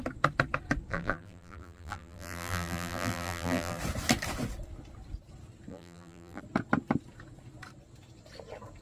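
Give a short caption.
A spoon stirring and scooping thick jackfruit yogurt in a bowl: wet squelching with spoon clicks and scrapes.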